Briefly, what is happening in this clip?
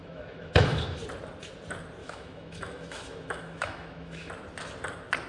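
Table tennis rally.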